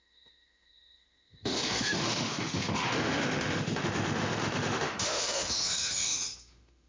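A loud burst of crashing, crackling noise, about five seconds long in two surges, after a faint high steady tone.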